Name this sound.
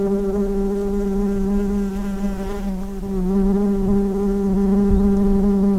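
insect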